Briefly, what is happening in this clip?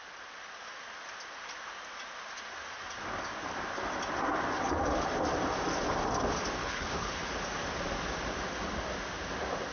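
Thunderstorm.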